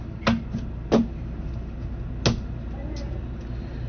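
Three sharp plastic clicks and taps, spread over the first few seconds, as hard plastic card holders are picked up off a table and handled, over a low steady hum.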